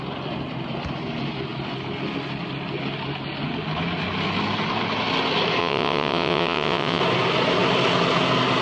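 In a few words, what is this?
jet ski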